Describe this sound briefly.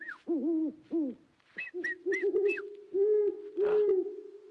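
Owl-like hooting: quick runs of short hoots, each rising and falling in pitch.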